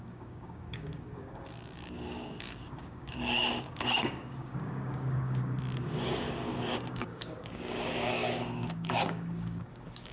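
Short Phillips-head screws being driven through a black metal trunnion plate into a wooden bed side rail, in several separate stretches of driving. Two sharp metallic clicks come about three and a half seconds in.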